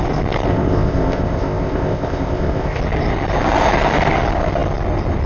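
Steady road and engine noise heard from inside a moving car, with an oncoming car passing by about three and a half seconds in.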